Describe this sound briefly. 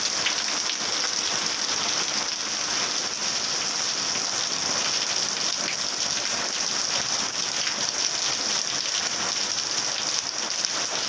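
Heavy rain falling steadily on foliage, tile roofs and a wet road: a dense, even hiss full of close, fine drop patters.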